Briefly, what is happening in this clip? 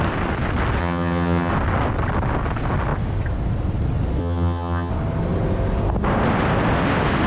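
Loud wind buffeting on a car-mounted camera's microphone during a timed autocross run, over the low rumble of the Mercedes C63 AMG's V8 under hard driving.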